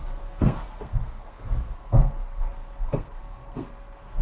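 Soft, irregular dull thumps and knocks, about one a second, over a faint steady hum.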